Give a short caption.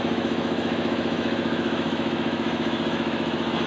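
An engine running steadily, its drone shifting slightly in pitch a couple of times.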